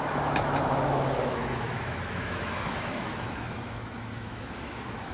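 Road traffic: cars driving past on a busy street, the tyre and engine noise of one car swelling about a second in and then slowly fading away under a steady low engine hum.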